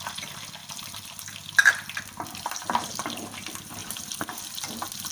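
Garlic cloves and cumin seeds sizzling in hot oil in a nonstick pan as a wooden spatula stirs them. Short crackles are scattered through it, with one louder knock about one and a half seconds in.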